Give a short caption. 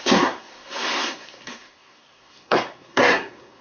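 A hammer tapping a wooden dowel held in a hole as a punch, knocking out the dowels that join a mahogany mirror stand.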